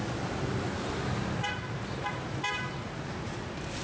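Three short toots of a vehicle horn, one and then two close together, over the steady rumble of passing road traffic.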